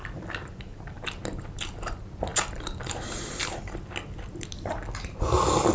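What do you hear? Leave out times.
Close-miked chewing of sausage, with wet mouth clicks and lip smacks.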